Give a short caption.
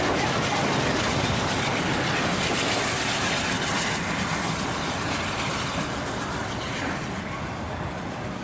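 Steam-hauled passenger train running past at speed.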